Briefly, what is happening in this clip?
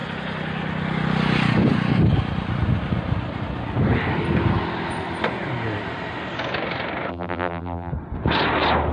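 Moving vehicle on the road: a steady engine hum under road and wind noise.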